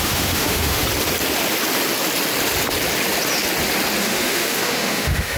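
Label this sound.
stream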